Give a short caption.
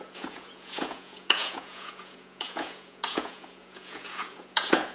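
Wooden spoon stirring granulated sugar with apple and strawberry pieces in a Cookeo multicooker's bowl.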